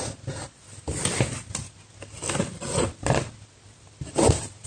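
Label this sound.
thread through fabric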